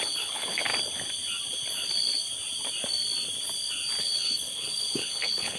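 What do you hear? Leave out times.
Insect chorus of several steady high-pitched trills, one of them pulsing, with irregular footsteps and rustling through undergrowth.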